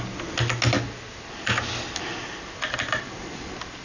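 A handful of key presses on a computer keyboard: short clicks in small groups, a few just after the start, one in the middle and a couple near the end.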